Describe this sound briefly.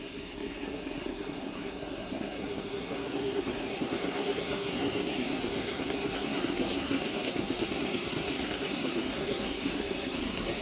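Canadian Pacific GE ES44AC diesel-electric locomotives hauling a heavy coal train up grade, engines running hard under load.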